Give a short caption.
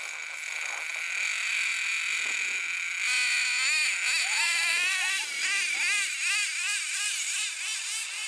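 HPI F4.6 nitro engine in a Traxxas T-Maxx RC monster truck running with a high-pitched engine note that rises and falls again and again as the throttle is worked.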